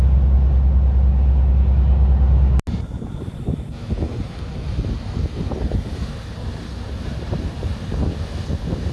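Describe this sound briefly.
Steady low drone of a lorry's engine and tyres heard inside the cab at motorway speed.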